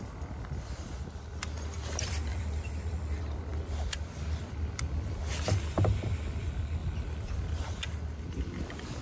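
Fishing rod and reel being handled and cranked: a few sharp, light clicks spread over a low steady rumble.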